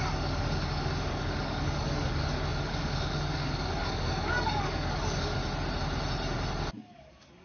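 Police water truck running with a loud, steady low mechanical hum as it dispenses water through a hose, with faint voices over it. The sound cuts off suddenly about six and a half seconds in.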